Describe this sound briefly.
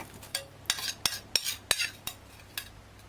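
Steel kitchen knife knocking and scraping on a ceramic plate while garlic is crushed and minced, in irregular short bursts of clicks and scrapes.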